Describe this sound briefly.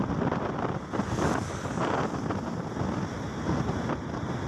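Wind buffeting the microphone, mixed with engine and tyre noise from a vehicle moving at speed on a road, swelling and dipping unevenly.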